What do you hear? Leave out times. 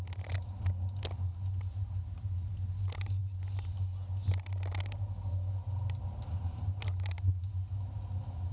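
A car's engine and drivetrain drone steadily, heard from inside the cabin as it is driven slowly over snow-packed streets.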